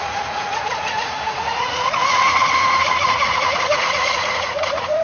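Radio-controlled catamaran speedboat running flat out across the water: a high motor whine over hissing spray, its pitch climbing about one and a half seconds in and holding, then wavering and cutting off sharply near the end.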